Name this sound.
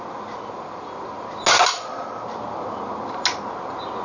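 air pistol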